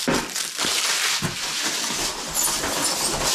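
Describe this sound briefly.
Foam packing peanuts rustling as a hand digs through a cardboard box full of them.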